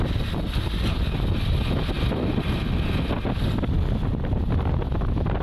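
Wind buffeting the microphone over the running engine of a motor rickshaw driving along a road; a steady rumble and rush.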